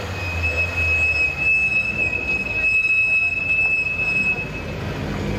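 Historic Ford Escort Mk2 rally car's engine running low as the car rolls down off the podium ramp, under a steady high-pitched whine that holds for about five seconds and then stops.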